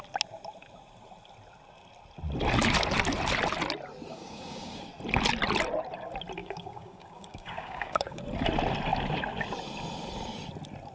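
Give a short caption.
Scuba regulator breathing underwater.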